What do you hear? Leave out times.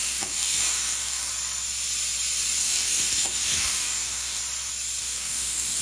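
Compressed air hissing steadily through SP 786's power reverse unit as it is exercised on air instead of steam, over a low steady hum.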